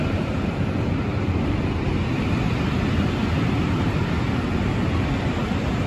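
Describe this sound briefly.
Passenger coaches rolling slowly past behind a diesel locomotive, wheels and bogies rumbling on the track.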